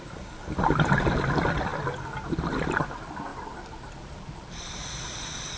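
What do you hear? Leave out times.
Scuba diver's regulator breathing underwater.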